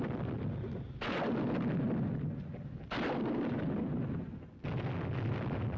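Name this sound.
explosion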